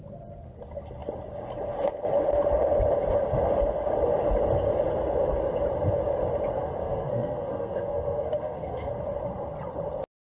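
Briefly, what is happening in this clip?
Underwater sound of a swimming pool picked up by a camera on the pool floor.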